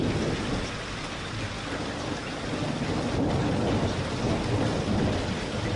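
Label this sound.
rain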